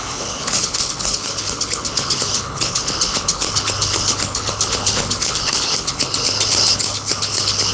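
Thinning shears snipping a small dog's fur in a fast, even run of crisp clicks, about four or five a second, starting about half a second in.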